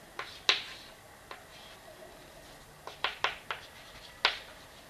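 Chalk tapping and knocking against a blackboard during writing: a few sharp, separate taps, two under a second in, a quick run of three around three seconds in, and one more near the end.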